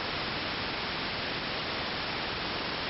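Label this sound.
static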